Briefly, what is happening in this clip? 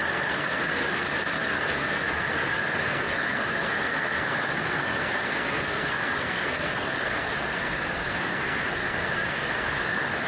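Steady rain falling on wet pavement.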